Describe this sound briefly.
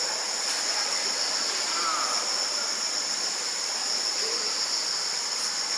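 Steady, high-pitched chorus of insects, an unbroken drone with no pauses, with faint scattered calls now and then underneath.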